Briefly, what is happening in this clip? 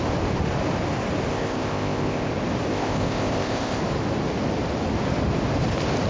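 Sea surf: waves breaking and water washing in under a concrete pier, a steady rush.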